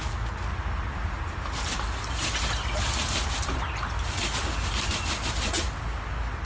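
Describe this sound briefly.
A black vulture bathing in a shallow plastic kiddie pool: irregular splashes and drips of water as it dips and moves in the water.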